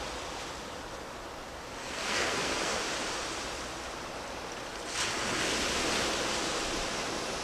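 Small waves washing against the shore over a steady hiss. Two surges come about three seconds apart, each rising suddenly and fading away.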